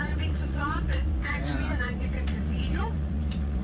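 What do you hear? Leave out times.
Minibus engine running and road noise heard from inside the cabin while driving, a steady low hum that shifts in pitch a few times, under indistinct talking.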